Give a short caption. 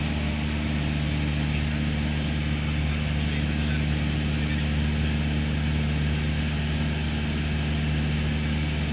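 Piston engine and propeller of a single-engine light aircraft running steadily in cruise, heard from inside the cabin as a constant low drone.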